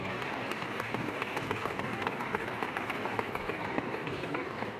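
Spectator crowd applauding, many hands clapping at once, easing off near the end.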